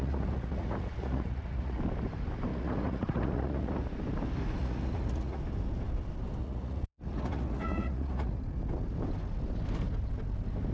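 Steady engine and road noise of a vehicle heard from inside its cab while driving along a rough hill road, cut off for an instant about six and a half seconds in.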